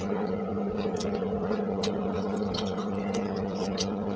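A steady low hum with a noisy hiss under it. Over it come scattered small wet clicks of eating by hand: chewing and lip smacks over mouthfuls of rice and chicken.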